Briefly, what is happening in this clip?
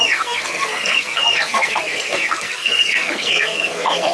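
A flock of young chickens clucking and calling continually while they feed at a trough, with many short high calls.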